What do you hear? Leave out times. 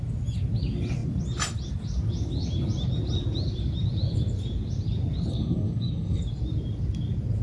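A small bird singing a long run of quick, high notes in the background over a steady low rumble of outdoor noise.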